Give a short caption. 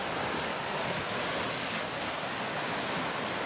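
Surf washing onto a sandy beach.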